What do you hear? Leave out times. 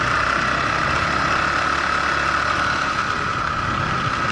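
Honda CBX125 motorcycle engine running steadily while the bike is ridden along a path.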